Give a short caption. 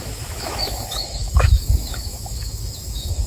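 Outdoor field ambience: a steady high insect buzz with a few short, high chirps and some light rustling.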